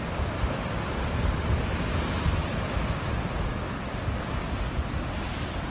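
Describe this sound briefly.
Rough sea surf breaking and washing over rocks in a continuous noisy wash. Wind buffets the microphone, adding a heavy low rumble.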